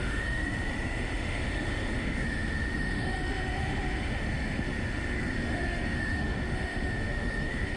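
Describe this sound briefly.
Arrma Kraton 6S RC car's brushless electric motor and drivetrain whining at speed over a steady rumble of tyres on the road, heard from a camera mounted on the car.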